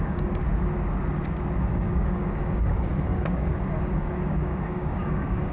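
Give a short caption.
Cabin noise inside an Airbus A320 rolling out on the runway after landing: a steady low rumble from the engines and wheels with a constant hum, and a few short sharp knocks or rattles.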